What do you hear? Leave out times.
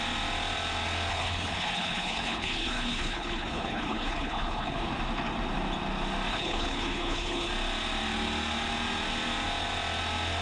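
Hobby stock race car's engine heard from inside the car at racing speed, loud throughout, its pitch rising and falling over and over as it accelerates and lifts around the oval.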